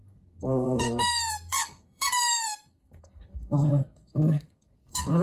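A squeaky rice-ball chew toy squeaking three times in quick succession, each squeak falling in pitch, as a puppy chews it. Low voice-like sounds come before and after the squeaks.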